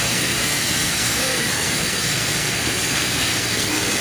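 Steady hiss of background noise, even and unbroken, with a faint voice heard briefly about one and a half seconds in.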